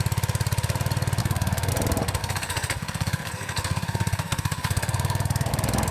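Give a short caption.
Honda gasoline engine on a Wacker vibratory plate compactor running at idle with a rapid, even chug.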